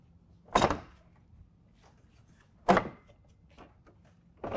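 Plastic retaining clips of a 2019 Ford F-150's front grille popping loose as the grille is pulled straight out: about four sharp snaps, one about half a second in, one about two and a half seconds in and two close together near the end.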